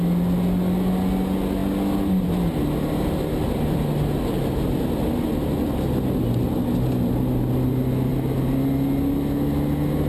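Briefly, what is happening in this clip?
Porsche 944 Spec race car's 2.5-litre four-cylinder engine, heard from inside the car, pulling hard at full throttle.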